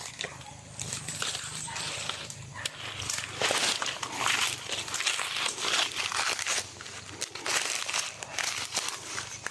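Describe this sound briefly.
Footsteps crunching through dry leaf litter and undergrowth, with brush rustling against the body, in a steady irregular crackle.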